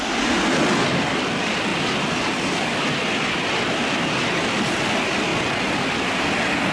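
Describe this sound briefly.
Shinkansen bullet train running through the station at speed without stopping.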